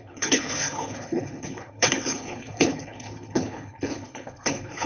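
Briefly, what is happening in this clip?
Metal spoon scraping and clacking against a metal kadhai while stirring thick tomato masala.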